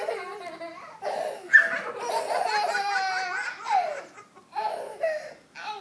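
Young child laughing in several bursts, the longest a run of rapid, rhythmic belly laughs from about one and a half to three and a half seconds in.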